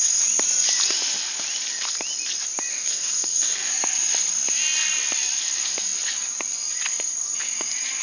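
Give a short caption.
Night insect chorus, a steady high-pitched drone.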